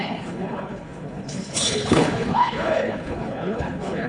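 Voices echoing in a large hall, with a loud, sharp sound about halfway through.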